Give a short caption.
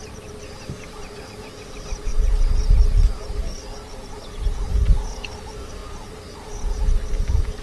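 Steady chorus of buzzing, chirring insects over a constant low drone.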